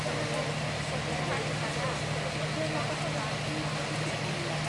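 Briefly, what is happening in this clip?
Steady low drone of a vehicle engine running in place, unchanging throughout, with faint voices behind it.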